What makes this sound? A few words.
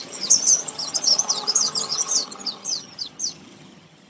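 bird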